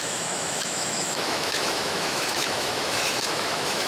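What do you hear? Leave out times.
Outdoor ambience over a steady hiss.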